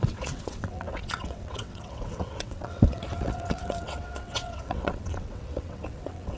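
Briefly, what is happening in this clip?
Close-miked chewing of rice and tuna curry eaten by hand: wet mouth clicks and lip smacks with occasional crunchy bites, including fresh red chili.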